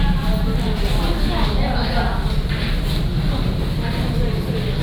Yuli Station, Yuli Township - At the station
At the station, From the station hall, Walked into the station platform, Then go into the car
9 October 2014, ~18:00